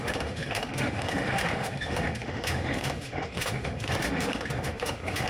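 3D printer filament being hand-cranked off a loose spool with no holder, through a counter and onto a take-up spool: a quick, uneven clatter of clicks and rattles. The unmounted supply spool is what makes it so noisy.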